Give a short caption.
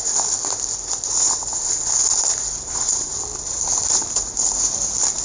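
Plastic packaging crinkling and rustling as hands unwrap it: a thin black plastic wrapping and a clear moulded plastic tray, with frequent small crackles and clicks.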